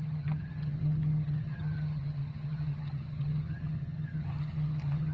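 Lifted Jeep SUV's engine rock-crawling on a snowy trail, revved in repeated throttle blips whose pitch rises and falls several times.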